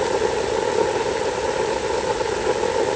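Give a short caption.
Water spraying steadily from a hose onto wood-chip mulch: a continuous, even hiss with a steady hum under it.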